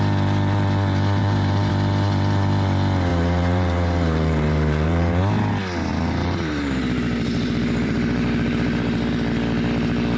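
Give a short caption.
Two-stroke engine of a gas-powered ice auger idling.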